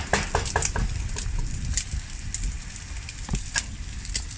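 Knife chopping meat on a plastic cutting board, quick strokes about five a second for the first second, then a few scattered knocks, over a steady low rumble.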